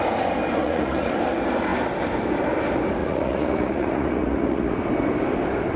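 Airbus A320 airliner's jet engines, a loud, steady rushing noise as the aircraft rolls along the runway, its higher part slowly fading over the seconds.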